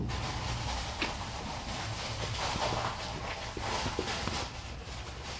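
Cane Corso in labor panting heavily, a steady rhythmic hiss of breath, as she shifts on the towels in the whelping box.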